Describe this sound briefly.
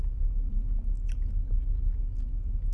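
Close-miked eating sounds: slurping and chewing rice noodles by hand.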